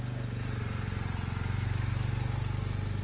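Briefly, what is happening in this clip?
A cruiser-style motorcycle's engine running as the bike rides past, a steady low exhaust note with even firing pulses.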